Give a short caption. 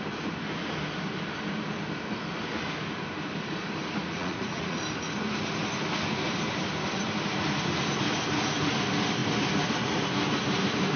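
Freight train passing close by.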